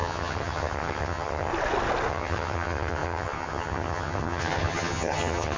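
Steady rushing of a shallow trout creek, with a few brief knocks and a rise in noise about three-quarters of the way through.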